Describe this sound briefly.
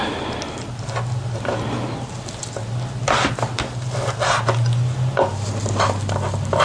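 Ceramic knife chopping boiled chicken breast on a wooden cutting board: a few scattered knocks of the blade on the board.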